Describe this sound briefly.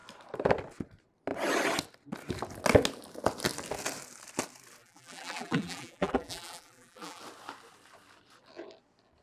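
Trading-card pack wrappers being torn open and crinkled as packs and cards are handled: irregular rips and rustles with short pauses.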